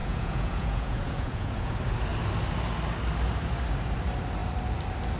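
Cars driving past on a busy street: a steady traffic rumble with no single standout event.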